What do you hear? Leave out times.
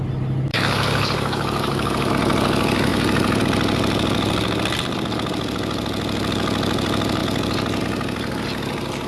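1967 Lincoln Continental's 462 V8 idling, with the clatter of a bad exhaust leak that the owner puts down to a blown exhaust gasket.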